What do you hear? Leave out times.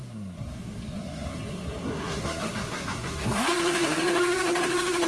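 Motorcycle engines, a Suzuki Hayabusa's among them, revved hard in quick repeated throttle blips, the pitch sweeping up and dropping back again and again.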